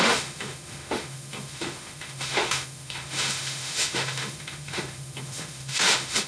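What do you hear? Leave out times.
Handling sounds.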